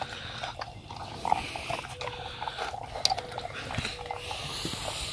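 Irish wolfhounds crunching and chewing dry kibble from a shared stainless steel bowl, a run of irregular sharp crunches.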